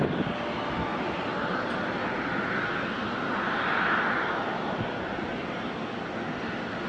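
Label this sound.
jet engine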